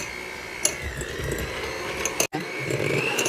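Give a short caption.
Electric hand mixer running, its beaters creaming softened butter and sugar in a glass bowl.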